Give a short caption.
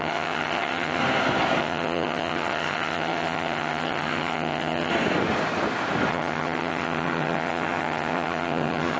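12-wheel dump truck's diesel engine running while the raised tipper bed dumps a load of dirt.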